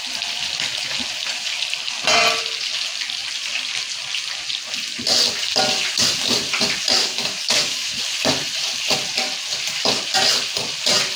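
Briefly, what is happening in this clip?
Tongkol (mackerel tuna) pieces sizzling in spicy chili paste in a metal wok, stirred with a metal spatula that scrapes and taps against the pan.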